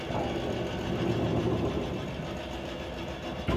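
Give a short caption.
Hydraulic press power unit running steadily.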